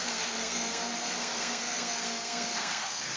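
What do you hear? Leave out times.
Small engine-driven forage chopper running at high speed with a steady whine.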